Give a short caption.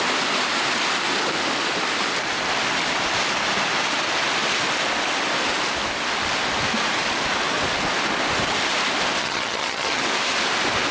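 Sea surf washing and breaking over rocks below a cliff, a steady rushing hiss, with wind rumbling on the microphone.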